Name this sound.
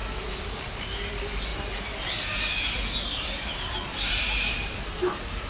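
birds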